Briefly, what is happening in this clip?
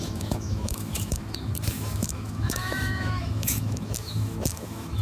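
Outdoor ambience with a steady low rumble, faint scattered bird chirps and several sharp clicks.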